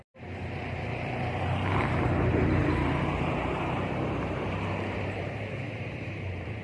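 Motor vehicle engine running: a steady low hum that swells about two seconds in and slowly fades, as of a vehicle passing by. The sound cuts out briefly just after the start.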